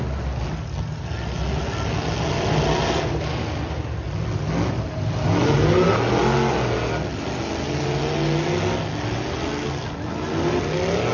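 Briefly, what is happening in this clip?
Several demolition derby cars' V8 engines running hard, revving up and down again and again in overlapping rises and falls of pitch as the cars push and ram each other.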